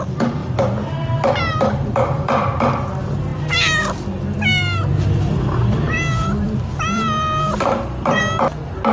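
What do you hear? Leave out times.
Tabby-and-white cat meowing over and over, many short meows that rise and fall in pitch, sometimes several in quick succession.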